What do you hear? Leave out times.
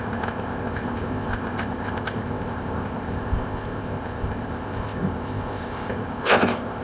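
Steady machine hum.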